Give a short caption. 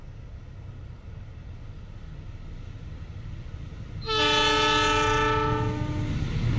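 Horn of an approaching Indonesian Railways (KAI) diesel locomotive.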